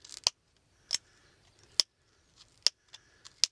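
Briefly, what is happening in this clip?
Flint arrowhead being pressure-flaked with an antler tine: about eight sharp clicks at uneven intervals as small chips snap off one side of the point, with a few softer scrapes of antler on stone between them.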